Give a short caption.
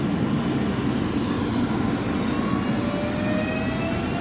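Train running with a steady rumble.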